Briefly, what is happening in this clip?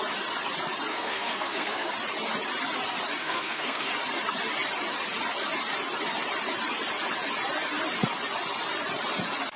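Steady rush of water from a waterfall and the rocky stream below it.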